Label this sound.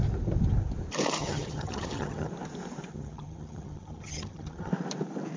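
fish splashing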